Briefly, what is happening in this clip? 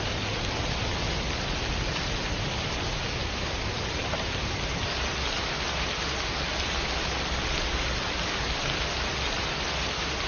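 Steady rain falling: an even, unbroken hiss of drops with a low rumble underneath.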